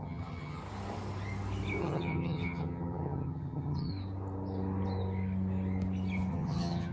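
Small birds chirping now and then over a steady low hum.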